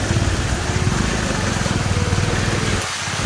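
A motorbike or scooter engine running with a fast, even low pulse while riding, under a steady hiss of rain and tyres on a wet road. The engine note drops away briefly near the end.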